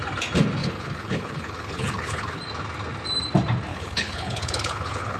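Eicher 557 tractor's diesel engine running steadily, with a few sharp knocks and clanks over it.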